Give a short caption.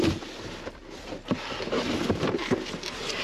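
Plastic bags and cardboard boxes rustling and crinkling as they are pulled about by hand, with irregular knocks and thumps.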